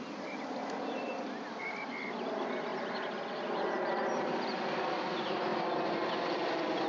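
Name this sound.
engine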